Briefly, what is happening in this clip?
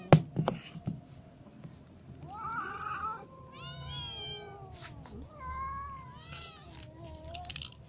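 Several hungry cats and kittens meowing to be fed, one call after another.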